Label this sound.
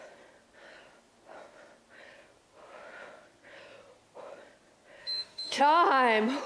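breathing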